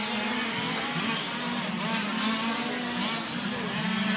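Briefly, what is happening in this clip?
Several 1/5-scale RC GT race cars' small two-stroke petrol engines buzzing together, their overlapping pitches rising and falling as the cars accelerate and slow through the corners.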